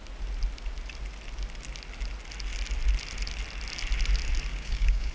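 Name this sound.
skis on snow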